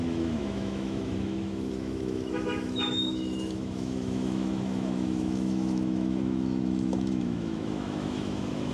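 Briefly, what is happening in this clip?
Motor scooter engine running on the move with road and traffic noise.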